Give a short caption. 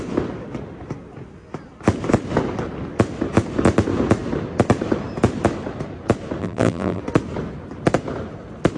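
Fireworks going off overhead.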